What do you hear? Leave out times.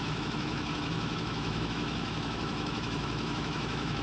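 JCB 3DX backhoe loader's diesel engine running steadily while the backhoe arm digs and swings.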